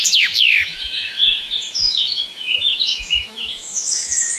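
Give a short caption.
Domestic canary singing.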